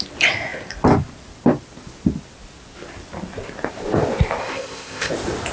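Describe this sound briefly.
Handling noise: cloth and clothing rustling against a clip-on microphone, with several sharp knocks and clicks.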